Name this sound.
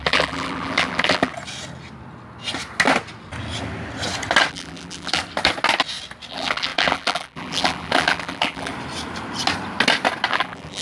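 skateboard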